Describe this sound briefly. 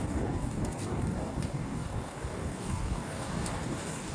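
Wind buffeting the microphone of a camera carried on a moving bicycle, a steady low rumble that rises and falls unevenly.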